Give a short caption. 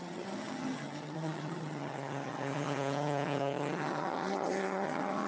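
Car engine accelerating hard, its pitch climbing steadily as it gets louder.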